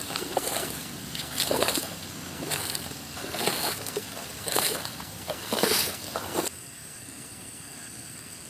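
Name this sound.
water splashing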